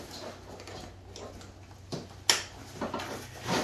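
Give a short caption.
Handling of a tactical plate carrier's fabric, webbing and pouches: scattered rustles and soft knocks.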